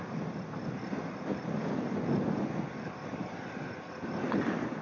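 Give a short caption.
Turbofan engines of business jets taxiing at low power, a Dassault Falcon 2000 and a Gulfstream: a steady rushing hum with a faint high whine.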